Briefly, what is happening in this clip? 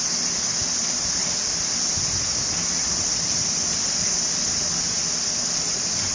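A steady, high-pitched insect chorus that goes on without a break, with a faint low hum beneath it.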